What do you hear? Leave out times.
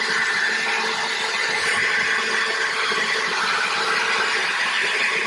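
Handheld leaf blower running steadily with a constant whine, blowing air into a wood fire in a fire pit to bring it quickly to embers.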